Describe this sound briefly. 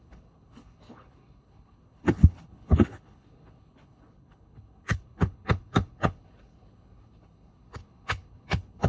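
Meat cleaver chopping through pheasant legs and necks on a tiled table: a dozen or so sharp chops in short runs, first two.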